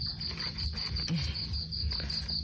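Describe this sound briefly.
Crickets chirping in a steady, rapid pulsing trill, with light rustling and handling of leaves and potting soil close by.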